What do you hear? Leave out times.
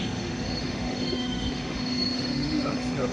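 A steady low machine hum under faint background noise.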